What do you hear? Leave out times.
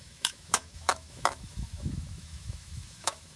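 Snails stir-frying with lemongrass and chilies in a steel wok: hot oil sizzling while a metal spatula scrapes and clinks against the wok.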